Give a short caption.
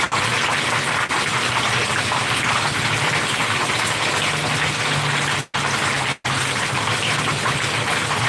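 Food sizzling and crackling steadily in a frying pan on the stove.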